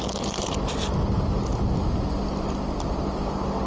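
Plastic bun wrapper crinkling and rustling in the first second as a soft filled bun is bitten into, then faint chewing over a steady low hum.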